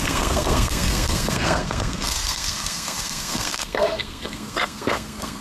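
Chopped onions and garlic sizzling in a frying pan on a camping stove, with a plastic spatula scraping and knocking against the pan a few times in the second half.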